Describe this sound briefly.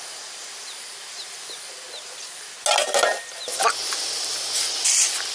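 Machete blade striking a green coconut.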